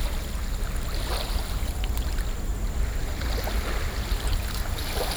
南寮漁港, North Dist., Hsinchu City - tide
In the fishing port, tide, Binaural recordings, Sony PCM D100+ Soundman OKM II
North District, Hsinchu City, Taiwan